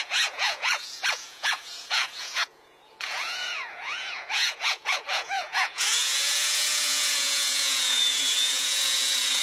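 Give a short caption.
Lyrebird mimicking man-made sounds.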